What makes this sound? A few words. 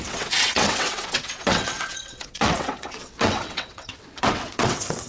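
windshield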